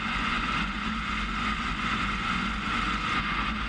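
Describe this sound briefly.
IMCA Sport Modified dirt race car's V8 engine running at a steady pitch, heard from inside the cockpit, as a continuous loud drone.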